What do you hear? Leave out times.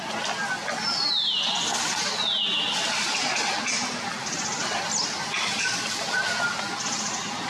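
Forest ambience with scattered bird chirps and calls.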